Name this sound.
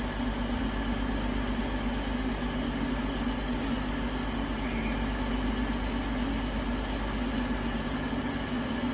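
diesel train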